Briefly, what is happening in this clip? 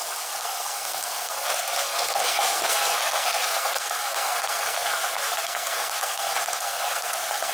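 Beef slices frying in hot oil in a nonstick pan, a steady sizzle.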